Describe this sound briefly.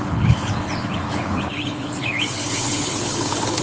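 Wild birds chirping over and over, short quick calls.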